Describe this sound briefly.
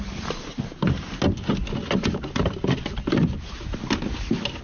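Native Slayer kayak's pedal drive unit being lifted out of its drive well and set back in: irregular knocks and clunks of hard plastic.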